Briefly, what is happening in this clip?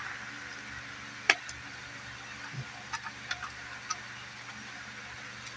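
Model freight train rolling past on its track.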